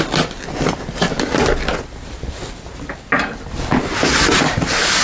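Cardboard shipping box being opened: the packing tape slit with a letter opener, with scattered sharp clicks and knocks of cardboard, then a longer scraping tear near the end as the flaps are pulled apart.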